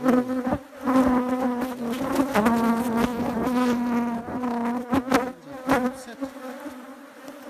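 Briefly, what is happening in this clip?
Honeybees buzzing close around the microphone, a steady hum that swells and wavers in pitch as individual bees fly past. A few sharp knocks of a metal hive tool prying at the wooden frame top bars.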